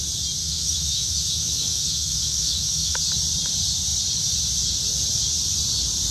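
Steady high-pitched chorus of insects, with a low rumble underneath and a few faint clicks.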